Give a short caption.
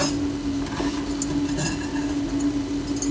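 Soft rustles and light taps from a thin samosa pastry sheet being folded by hand on a stone counter, over a steady low hum.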